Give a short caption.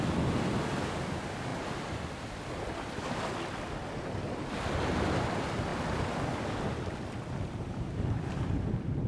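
Small sea waves washing up and breaking on a sandy beach, the surf swelling and fading several times. Wind buffets the microphone throughout with a low rumble.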